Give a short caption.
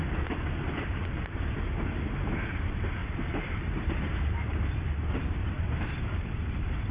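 Passenger coaches of a diesel-hauled train rolling past on the adjacent track: a steady rumble of steel wheels on rail with frequent small clicks.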